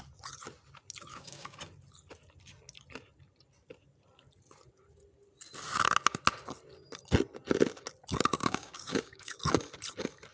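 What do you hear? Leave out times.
Thick freezer frost being crunched and chewed, in quick irregular crunches.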